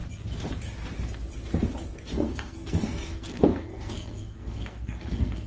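Footsteps on a carpeted floor, soft irregular thuds about every half second, over a steady low hum.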